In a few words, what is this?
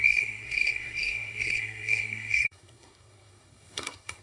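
water dispenser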